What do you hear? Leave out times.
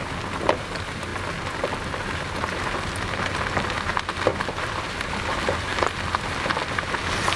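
Steady tyre and wind noise of a car driving along a street, heard from the moving car, with a low hum underneath and a few light knocks.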